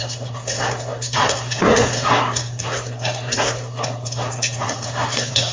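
A dog making short whimpering and yipping sounds, with one louder, sharper sound about two seconds in, over a steady low hum.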